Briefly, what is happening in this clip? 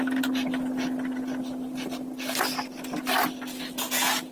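Scattered clicks, knocks and scrapes of clamps being set and tightened on a wooden frame joint.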